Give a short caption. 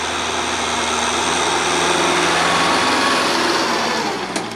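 Kubota M6040 tractor's diesel engine running steadily while it drives a rear rotary tiller through field soil. It gets louder as the tractor draws near, with a few abrupt shifts in the sound along the way.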